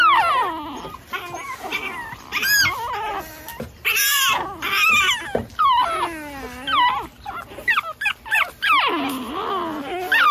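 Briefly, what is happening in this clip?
Pekingese puppies whimpering and yipping: many short high-pitched cries, each sliding down in pitch, come in quick runs.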